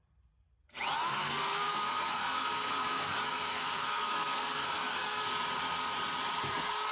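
BAUER 7.5 amp half-inch corded hammer drill set to drill-only mode (hammer off), boring into a concrete block with a quarter-inch masonry bit. The motor spins up about a second in, runs with a steady whine, and begins to wind down at the very end.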